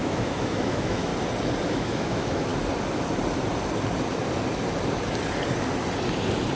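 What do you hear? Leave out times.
Steady rushing of a small, rocky stream flowing over shallow stones and spilling over a low concrete weir.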